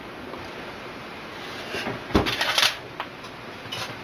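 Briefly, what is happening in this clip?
Handling clatter of a foil-lined metal baking tray.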